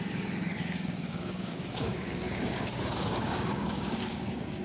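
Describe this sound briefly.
Outdoor roadside traffic noise.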